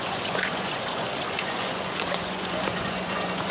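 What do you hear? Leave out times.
Butter melting in a cast iron skillet over a campfire: a quiet, steady sizzle with scattered small pops.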